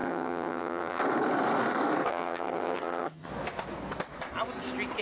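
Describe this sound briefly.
Skateboard rolling over rough pavement, with a dense run of clacks and knocks from the board and wheels, heard through thin old camcorder audio with almost no bass.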